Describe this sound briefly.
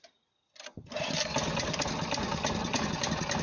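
INGCO 6.5 hp stationary petrol engine started.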